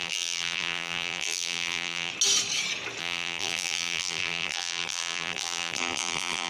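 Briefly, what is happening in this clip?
Metal spatula stirring and scraping cauliflower-and-potato sabzi (gobhi aloo) in an iron kadhai, many short scrapes and clinks over the sizzle of the food frying.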